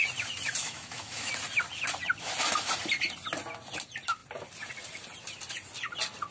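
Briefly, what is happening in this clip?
A flock of chickens clucking and cheeping around a feeder, with wings flapping and scattered sharp knocks and clicks.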